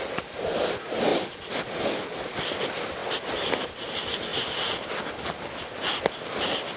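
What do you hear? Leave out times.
Horse breathing and blowing through its nostrils in irregular short bursts.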